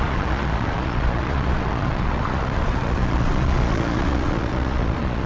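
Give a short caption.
Steady street traffic noise.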